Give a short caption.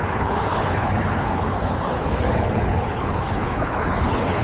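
Road traffic on a busy multi-lane road: a steady noise of tyres and engines.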